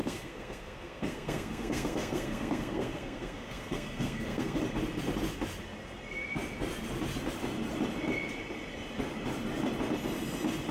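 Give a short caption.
Freight train's container wagons rolling past, wheels clicking over rail joints in a steady clatter.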